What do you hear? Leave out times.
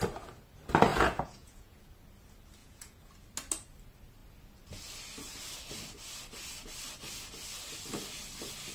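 Chalk scratching on the chalkboard side of a wooden tabletop board in short strokes, in several clusters.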